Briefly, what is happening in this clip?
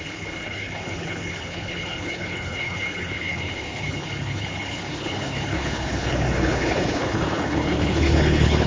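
Road traffic.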